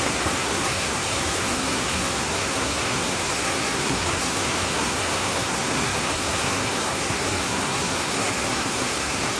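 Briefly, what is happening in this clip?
Heavy downpour on a tin roof: a steady, even rush of noise with no single drops or thunder standing out.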